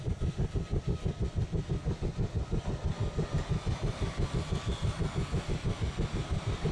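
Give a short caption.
Hard plastic toy parts clicking and knocking as they are handled.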